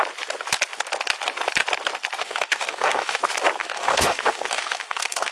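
Handling noise from an Axon Body 2 body-worn camera jostling on the moving wearer: dense, irregular rustling and clicking, with a few louder knocks, the loudest about three and a half seconds in.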